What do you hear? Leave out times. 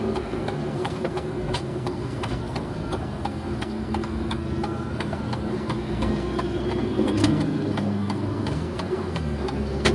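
Road noise inside a car cruising on a concrete highway: a steady drone of tyres and engine, with the engine note shifting a little.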